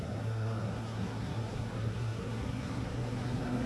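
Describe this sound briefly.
Bass boat outboard motor running under way.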